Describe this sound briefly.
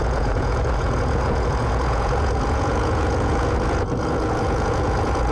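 Luge cart rolling fast down a concrete track: a loud, steady rumble of the wheels with wind buffeting the action camera's microphone.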